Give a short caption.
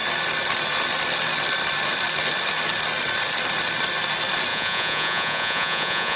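Small electric motor and gearing of a scale-model Volvo L220E wheel loader running steadily, a high whine over an even hiss.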